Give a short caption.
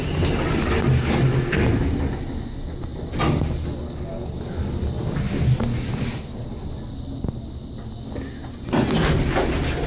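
Otis passenger elevator car in operation.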